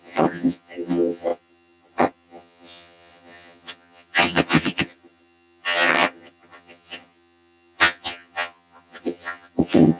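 Pencils and small objects being picked up and set down on a tabletop: scattered sharp knocks and clicks, a quick run of them about four and a half seconds in, and a short rustling scrape just after.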